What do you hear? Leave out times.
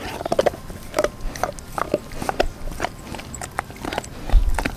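Doberman gnawing a raw frozen pig's foot, with irregular crunching and sharp cracks of bone and gristle.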